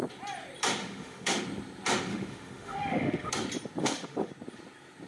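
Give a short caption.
Cattle unloading from a livestock semi-trailer.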